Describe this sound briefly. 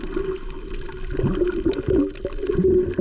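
Water gurgling and sloshing in irregular surges over a steady low hum.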